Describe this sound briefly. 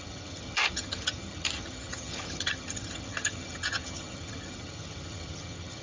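Sharp metallic taps and clinks as the mining lamp's metal housing is worked against an anvil while its dents are leveled. A few light taps come first.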